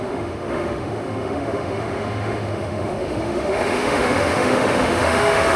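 MotoGP racing motorcycle at speed on the circuit, its engine note growing clearly louder from about four seconds in as it approaches.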